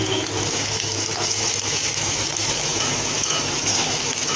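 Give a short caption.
Chopped vegetables sizzling steadily in hot oil in a metal kadai while a steel slotted spoon stirs them.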